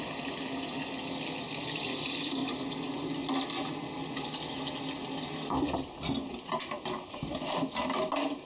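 Kitchen tap running steadily into a stainless steel sink, over a pot of dyed quills and ice water rinsing them to set the dye. From about five seconds in, a hand stirs the pot and brings a run of sharp knocks and clinks of ice against the metal.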